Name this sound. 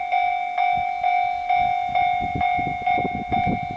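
crossing bell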